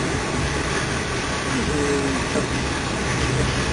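Steady rumble and rolling noise of a moving passenger train, heard from inside the carriage.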